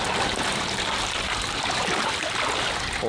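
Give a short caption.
Steady running, trickling water in a shallow backyard pond, with splashing as a large fish is grabbed by hand.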